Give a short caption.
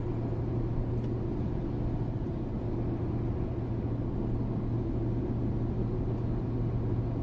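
Steady road and engine noise of a car at highway speed, heard inside the cabin while driving through a tunnel, with a steady low hum.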